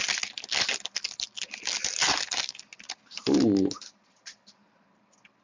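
Trading-card pack wrapper crinkling and tearing as it is opened by hand, a fast run of crackles over the first three seconds that thins to a few faint rustles. A brief hummed voice sound cuts in about three and a half seconds in.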